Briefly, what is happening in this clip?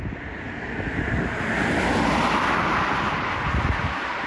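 Passing road traffic.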